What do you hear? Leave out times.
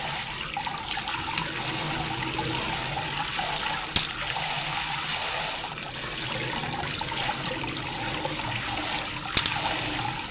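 Tap water running steadily into a sink as fresh surf clams are rinsed of sand, with four sharp clicks scattered through it.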